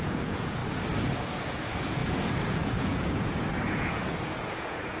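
Wind buffeting the microphone in gusts over a steady wash of sea surf breaking on the shore.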